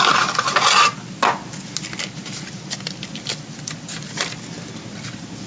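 Craft supplies being handled on a work surface: about a second and a half of rustling, a sharp click just under one and a half seconds in, then a few faint light taps.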